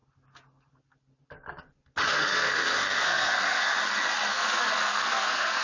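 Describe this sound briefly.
Electric mini chopper running, its blades whirring through onion pieces and mincing them almost to a mush.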